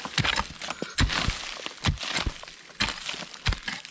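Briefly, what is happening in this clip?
Axe chopping into soil and roots around a spring bamboo shoot to dig it out.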